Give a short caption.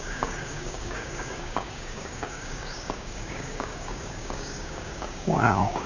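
Insects chirring steadily at a high pitch in the outdoor background, with scattered faint clicks.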